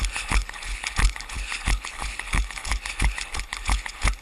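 A runner's footfalls on a tarmac road, heard as steady thumps about three times a second, alternating stronger and weaker with each stride, jolting a body-worn camera.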